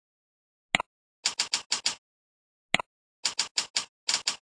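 Computer keyboard keys clicking as a username is typed in five quick strokes, then a password in two runs of four. Each run follows a single mouse click.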